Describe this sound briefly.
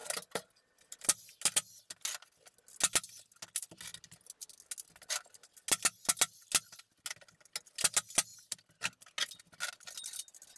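Hand work on a drywall installation with metal parts: irregular sharp clicks and clinks throughout.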